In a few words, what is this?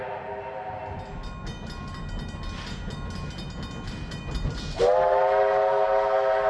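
steam whistle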